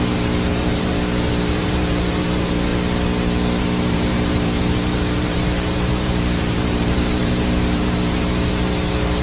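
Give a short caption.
Steady hiss of a VHS tape playing back a blank stretch, with a low electrical hum and its overtones running underneath.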